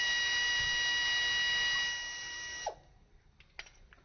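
Electric parking brake motor on a 2016 Toyota Alphard's rear caliper running with a loud, steady whine. About three seconds in it stops, with a short falling spin-down, and a few light clicks follow.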